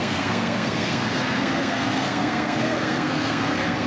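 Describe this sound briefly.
Several V8 dirt-track stock cars racing as a pack, their engines running loud and steady, with the pitch rising and falling as the cars accelerate down the straights and lift for the turns.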